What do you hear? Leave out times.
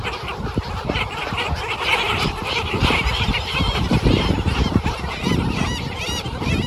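A large mixed flock of black skimmers and gulls calling over one another in a dense chorus, stirred up by a person walking close: the birds are alarmed.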